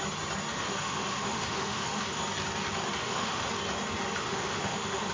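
A steady whirring hiss like a small running motor or fan, holding an even level with no separate knocks or clicks.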